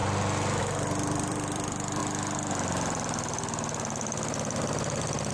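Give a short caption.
Old Montgomery Ward push mower's small single-cylinder engine running on a small aftermarket Briggs & Stratton muffler. Its speed wavers, sagging and picking back up several times.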